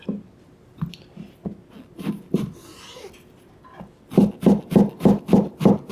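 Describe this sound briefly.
Water splashing and dripping back into a pot as soaked freeze-dried tofu (koya-dofu) is lifted and squeezed out by hand. Later a knife cuts the tofu on a cutting board: a few scattered knocks.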